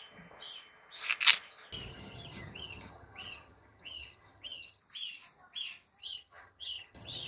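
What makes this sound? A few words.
bird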